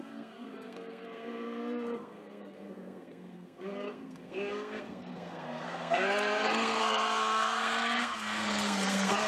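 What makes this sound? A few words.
rally car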